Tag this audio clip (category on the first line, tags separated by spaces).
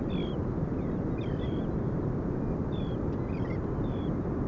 Soundscapes > Nature
field-recording estuary shore-birds